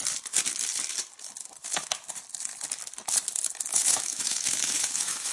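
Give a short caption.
Clear plastic shrink-wrap being torn open and peeled off a DVD case, crinkling continuously with sharp crackles.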